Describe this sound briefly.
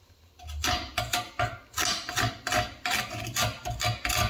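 Flat screwdriver tip scraping and picking at crusted rust and packed dirt on a cast iron meat slicer frame, in quick irregular scraping strokes.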